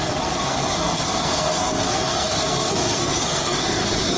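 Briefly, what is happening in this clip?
Steam locomotive passing beneath a road bridge.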